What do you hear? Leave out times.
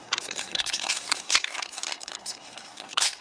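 Plastic wrapper of a 2010 Panini Certified football card pack crinkling and tearing as it is opened by hand, in a run of quick rustles.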